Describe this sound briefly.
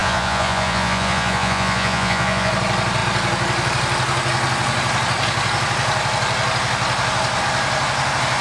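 2016 Harley-Davidson Police Road King's V-twin with a Rinehart exhaust being started.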